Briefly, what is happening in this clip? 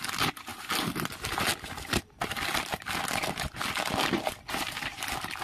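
Plastic courier mailer torn open and bubble wrap handled: a few scattered clicks and rustles.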